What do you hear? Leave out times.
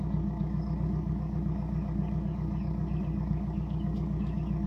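Subaru WRX's turbocharged FA20DIT flat-four idling steadily through Tomei unequal-length headers, a Cobb catted J-pipe and a Carven cat-back exhaust.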